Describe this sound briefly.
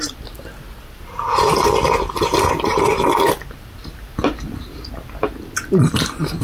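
A person eating instant ramyeon.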